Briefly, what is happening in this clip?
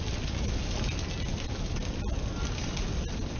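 Beaten egg sizzling in an oiled rectangular tamagoyaki pan over a gas flame, starting as the egg is poured in, with small clicks of chopsticks working the omelette.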